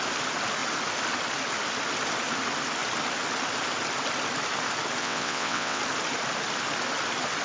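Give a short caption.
A small stream rushing over rocks in a white-water cascade, a steady rush.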